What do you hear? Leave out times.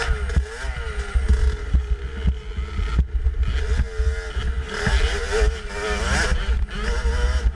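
65cc two-stroke dirt bike engine revving up and down over and over as it is ridden hard over rough ground, with heavy wind rumble on a helmet-mounted microphone and scattered knocks from the bike and trail.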